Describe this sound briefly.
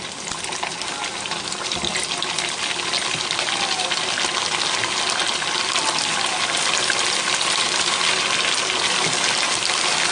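Pulled-pork wontons deep-frying in hot vegetable oil.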